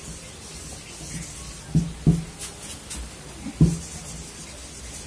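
Marker pen writing on a whiteboard: faint strokes, with a few soft knocks against the board about two seconds in and again near four seconds.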